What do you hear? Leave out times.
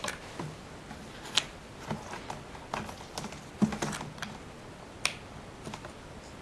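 Scattered light plastic clicks and taps as a laptop keyboard and its ribbon-cable connector are handled during fitting.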